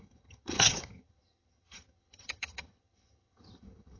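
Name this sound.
cat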